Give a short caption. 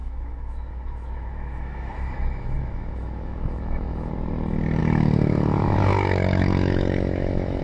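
Two motor vehicles pass close by one after the other.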